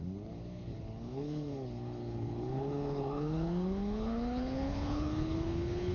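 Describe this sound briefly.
Honda CBR600RR's inline-four engine, restricted to 48 PS, accelerating hard in first gear from a standing start.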